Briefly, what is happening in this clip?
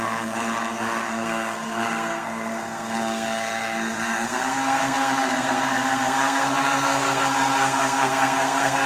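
Engines of a radio-controlled scale Lockheed Super Constellation model running steadily on the ground.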